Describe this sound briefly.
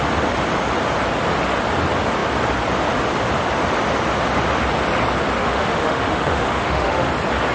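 Stream water rushing over rocks: a steady, even wash of noise with no breaks or changes.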